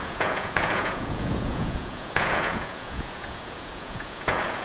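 Heavy thunderstorm rain with a steady wash of noise, broken by sudden sharp bursts of splashing noise that fade over about half a second: three close together near the start, one about two and a half seconds in, and one near the end.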